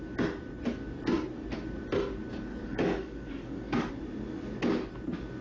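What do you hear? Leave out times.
A small child drumming on the padded seat of a chair.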